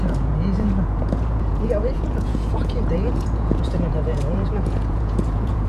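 Indistinct voices talking at a distance over a steady low hum, with faint footsteps on pavement.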